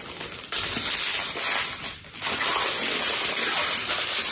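Close-up eating sounds: a fried bread roll being chewed while a shawarma's paper and plastic wrapper crinkles and rustles. The rustling noise starts suddenly about a second in, breaks off briefly near the middle, then carries on.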